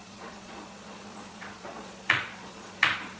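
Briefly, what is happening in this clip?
Kitchenware knocking and clinking on the counter.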